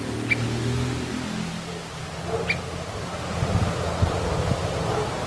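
Short-crested flycatcher (Myiarchus ferox) calling: three short, high single notes about two seconds apart. Under them is a low rumble with a few soft knocks around three and a half seconds in.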